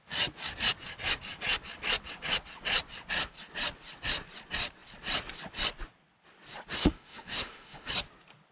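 Hand saw cutting through wood in quick back-and-forth strokes, about three a second. The sawing stops briefly about six seconds in, then a few more strokes follow before it stops.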